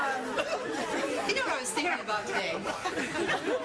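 Several voices talking over one another at once, a tangle of chatter with no single clear line of words.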